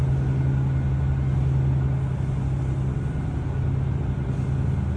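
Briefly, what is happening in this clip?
A ferry's engines running with a steady, unbroken low drone.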